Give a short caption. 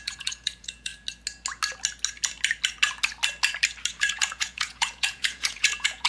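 Fork beating eggs and milk in a ceramic bowl.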